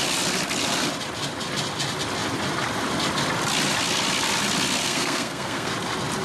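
Industrial disc wood chipper running under load while chipping, its chips pouring up the discharge chute. Loud, steady machine noise with a few short surges of hiss.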